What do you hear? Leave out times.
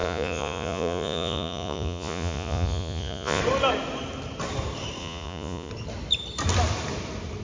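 Badminton rackets striking a shuttlecock again and again during rallies: sharp, irregular hits that echo in a large sports hall, with players' voices in between.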